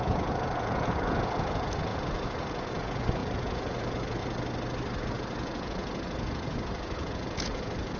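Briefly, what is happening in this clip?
Boeing 737 CFM56 turbofan engines at taxi power.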